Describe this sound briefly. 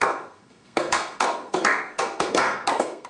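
Slow clap by a small group of men.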